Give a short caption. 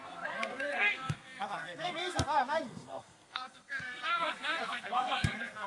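Football players shouting and calling to each other on the pitch, with several short thuds of the ball being kicked.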